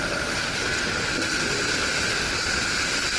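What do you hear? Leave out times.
Water splashing and sloshing around a plastic whitewater kayak as the paddler tips it over and rolls on his side in the pool, over the steady, echoing background of an indoor pool hall.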